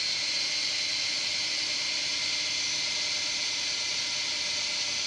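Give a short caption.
Cordless drill running at a steady whine as it drills a small hole through the thin steel ring of an engine's rear crankshaft seal.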